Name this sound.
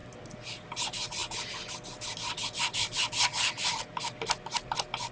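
brush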